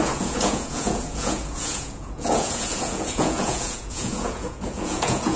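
Rustling and crinkling of packaging being handled, with a few sharper crackles at irregular moments.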